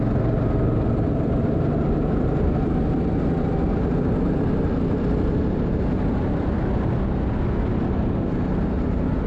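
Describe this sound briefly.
Go-kart engine running continuously as the kart laps the track, its pitch rising and falling a little through the corners, under heavy wind and road rush on the camera microphone.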